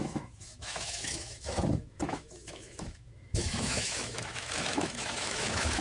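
Plastic air-cushion packing crinkling as it is handled and pulled out of a cardboard shipping box. There are scattered rustles at first, then a longer stretch of steady crinkling from about three and a half seconds in.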